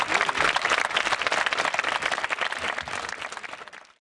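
Audience applauding, a dense patter of many hands clapping that fades away over the last half-second.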